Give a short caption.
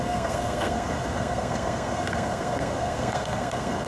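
A few sharp, light clicks of a small screwdriver and screw against a laptop's metal bracket as a screw is driven in.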